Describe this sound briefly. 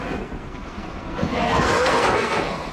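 Battery-electric Traxxas Maxx RC monster truck making repeated high-speed passes through slush and a large puddle. Each pass brings a surge of motor whine and the hiss and splash of water spray, several times over with quieter gaps between.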